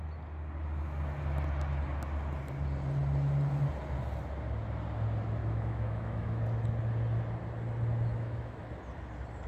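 Road traffic noise: the low drone of passing vehicle engines over a steady rumble of tyres, the drone dropping to a lower pitch about halfway through.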